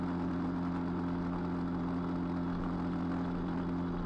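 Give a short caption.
Motorcycle engine droning steadily at a constant cruising speed, with a dense rush of wind and road noise over it.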